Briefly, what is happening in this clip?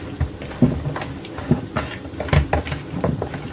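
Hands turning and rubbing pieces of horse mackerel in a plastic tub to work in garlic, salt and chicken stock seasoning: irregular soft pats, rustles and knocks against the plastic.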